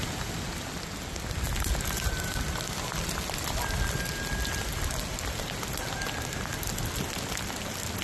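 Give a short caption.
Steady patter of light rain, with a small campfire crackling in scattered clicks and a low rumble underneath.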